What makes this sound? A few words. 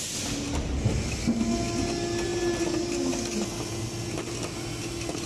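injection moulding machine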